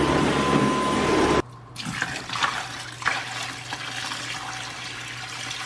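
A cordless Dyson stick vacuum runs steadily with a high whine, then stops abruptly a little under one and a half seconds in. After that, water runs from a faucet into a sink basin, splashing down the drain.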